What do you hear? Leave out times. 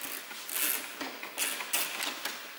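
Irregular clicks and clinks of hand tools being handled, with footsteps on a workshop floor; no steady ratchet rhythm.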